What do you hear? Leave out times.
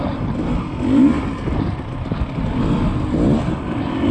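Yamaha YZ250 two-stroke dirt bike engine under hard riding.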